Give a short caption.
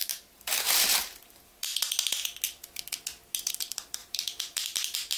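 Hands handling cosmetic bottles and a cream jar, with light clicks and taps, over rustling tissue paper.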